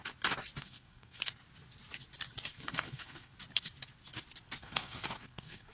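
A sheet of paper being folded by hand on a wooden tabletop, each side turned in to the middle and pressed flat: irregular rustles and crisp swipes of fingers running along the creases, with light taps against the table.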